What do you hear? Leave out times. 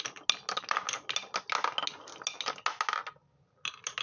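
Marbles rolling and clattering down a HABA wooden marble run, with rapid clicks and clinks as they knock against the wooden track pieces and a small metal bell ringing as they pass through the bell block. This comes in bursts with short pauses between runs of marbles.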